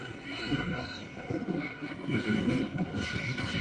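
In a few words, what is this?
train horn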